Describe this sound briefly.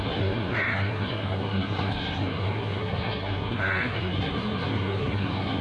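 Crow cawing.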